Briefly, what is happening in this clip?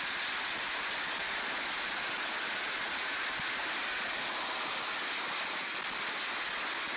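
Several hanging strings of Chinese firecrackers going off at once in a loud, dense, unbroken rattle of bangs.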